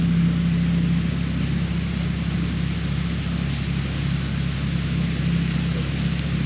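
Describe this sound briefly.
A steady low mechanical drone, a constant hum that holds level throughout, like a motor running.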